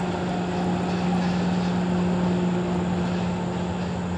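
A steady low mechanical hum of even pitch, under faint water pouring from a plastic bottle into a small aluminium cook pot.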